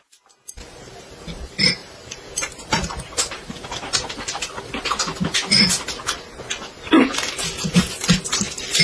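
Short muffled hums and grunts from a man whose mouth is taped shut, over small clicks of chopsticks, tableware and chewing. It starts after about a second of silence, and one louder muffled cry comes near the end.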